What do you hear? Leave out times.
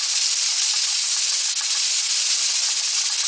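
Pressure canner's weighted regulator rocking steadily on the vent pipe, letting out a continuous hiss of steam: the sign that the canner has come up to pressure.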